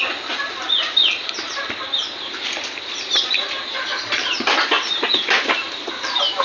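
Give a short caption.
Desi chickens clucking on and off.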